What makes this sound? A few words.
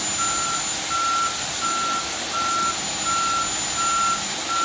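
backup alarm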